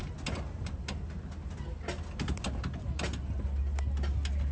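Open-air safari truck driving along a dirt track: a steady low engine rumble that grows stronger about three seconds in, with scattered sharp clicks and knocks from the vehicle rattling.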